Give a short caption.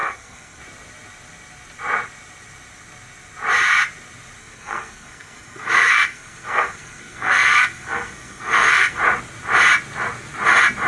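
Sound-fitted model Fairburn 2-6-4 tank locomotive starting away: the DCC sound decoder plays steam exhaust chuffs through the model's small sugarcube speaker.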